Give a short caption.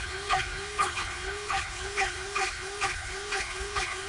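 Dremel 4300 rotary tool with a small three-cutter carving bit running at high speed and cutting into Western red cedar. It makes a steady whine whose pitch dips and wobbles again and again as the cutter bites into the wood and frees up.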